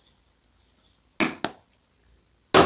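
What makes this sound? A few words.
fork and bowl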